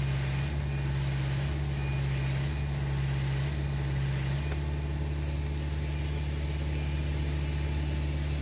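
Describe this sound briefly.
Concrete pump running.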